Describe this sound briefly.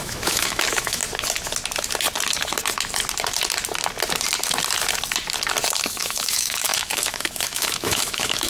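Clear plastic bags of toy parts crinkling and rustling as they are handled and pulled from a cardboard box.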